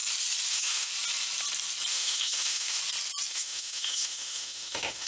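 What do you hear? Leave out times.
Hot ghee tempering with garlic, ginger and cumin seeds sizzling as it is poured onto cooked mustard-greens saag.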